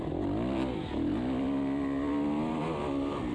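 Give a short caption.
Motocross bike engine under race load, heard close from the bike itself. It revs up and drops back again and again as the rider accelerates, shifts and brakes around the dirt track.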